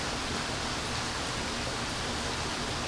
Warwick Blvd, Kansas City, MO - October 06 2018 thunderstorms binaural mic
binaural mic this time